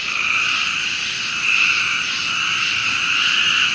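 A chorus of frogs calling continuously, a steady two-pitched call that swells and eases every second or two.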